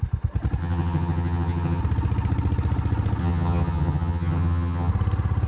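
Royal Enfield Hunter 350's single-cylinder engine running with a steady, even thumping beat.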